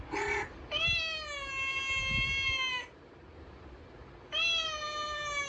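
Recorded cat meows played back as a cat sound test: two long, drawn-out meows about two seconds each, the pitch sliding down slightly at the end of each, with a short cry just before them.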